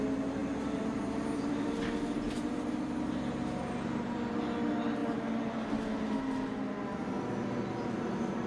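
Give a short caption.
Cummins ISL9 diesel engine and ZF six-speed automatic transmission of a 2011 Nova Bus LFS, heard from inside the passenger cabin while the bus is under way. The engine note rises and falls several times as the bus accelerates, shifts and slows, with a faint high whine gliding in pitch.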